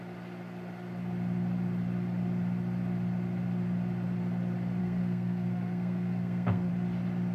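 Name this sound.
microwave oven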